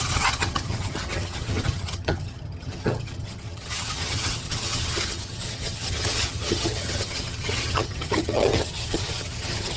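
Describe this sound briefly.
Cardboard box being handled and opened, with scattered taps and scrapes of the flaps.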